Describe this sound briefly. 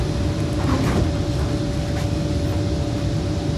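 Kawasaki C151 metro train's saloon doors sliding shut: a click, a falling whine as they close.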